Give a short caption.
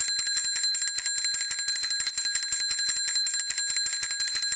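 Small toy bell ringing in a fast, unbroken trill, one bright high ring.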